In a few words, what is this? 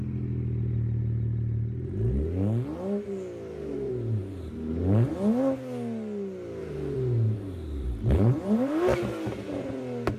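car exhaust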